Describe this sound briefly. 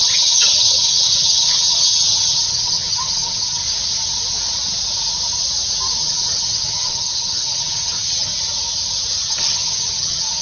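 Steady high-pitched insect chorus, with a fainter steady tone lower down and a low rumble underneath.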